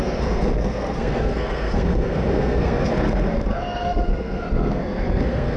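Wind rushing over a racing bicycle's GoPro microphone, with tyre and road noise, while riding at about 20 mph. A brief steady tone with overtones sounds about three and a half seconds in and lasts about a second.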